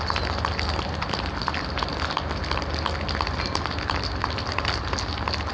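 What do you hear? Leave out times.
Rain falling.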